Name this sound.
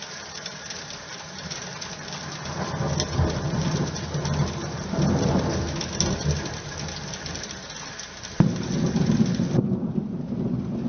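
thunder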